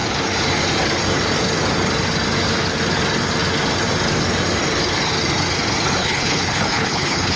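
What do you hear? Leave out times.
Compressor-driven borehole drilling rig running loud and steady: a constant machine drone with steady high whining tones on top.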